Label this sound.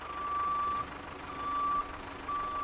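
reversing alarm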